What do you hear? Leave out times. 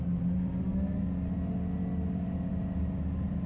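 Scania K270UB bus's rear-mounted five-cylinder diesel engine running under way, heard from inside the saloon. A steady low drone is overlaid by a whine that rises and falls several times as the bus pulls away, changes gear and slows. A few sharp clicks and rattles come through.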